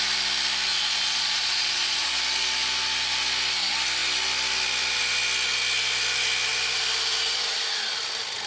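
Corded jigsaw running as it cuts into plywood along a marked line, a steady buzzing whine that winds down and stops near the end.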